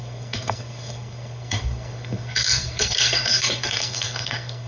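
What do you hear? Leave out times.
Rigid plastic card holders and clear acrylic card stands clicking and clacking as they are picked up and stacked on a tabletop.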